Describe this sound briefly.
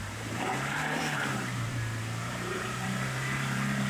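2012 Toyota Hilux's 2.7-litre four-cylinder petrol engine running and revved several times, the pitch rising and falling with each blip of the throttle.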